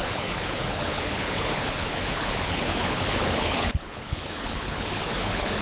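Waterfall pouring over a rock face into a pool: a steady rushing of falling water. About three and a half seconds in it breaks off for a moment with a click, then goes on a little quieter.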